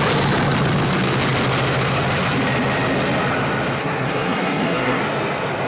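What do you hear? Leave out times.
Class 50 diesel-electric locomotive.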